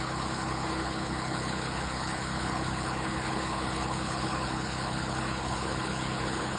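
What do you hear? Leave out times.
Pressure washer running steadily, its engine going at a constant pitch under the even hiss of the wand's water jet on concrete.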